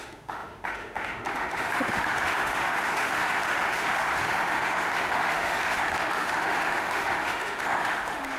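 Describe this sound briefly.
Audience applauding.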